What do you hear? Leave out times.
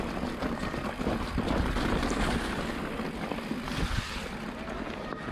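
Nukeproof Giga enduro mountain bike ridden down a rain-soaked trail.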